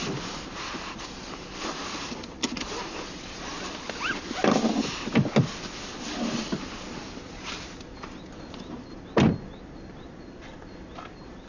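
Rustling and a run of knocks and clicks from parts of a 2022 Hyundai Elantra being worked and shut: a cluster of sharp knocks about four and a half to five and a half seconds in, and one loud, sharp thump just under nine and a half seconds in.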